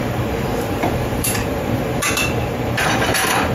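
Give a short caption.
A palette knife and paper palette being handled while paint is loaded: a few light clicks.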